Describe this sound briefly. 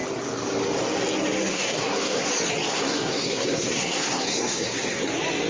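Winged sprint cars' V8 engines racing past on a dirt oval. The engines make a loud, continuous din, their pitch swinging up and down as the cars come off and back on the throttle and sweeping down as each car goes by.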